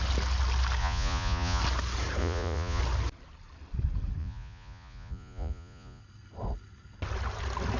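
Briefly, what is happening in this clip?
Pond-vacuum pump water gushing out of a corrugated outlet hose into a mesh filter basket, a steady splashing rush with a low rumble.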